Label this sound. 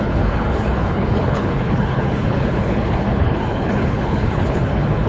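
engine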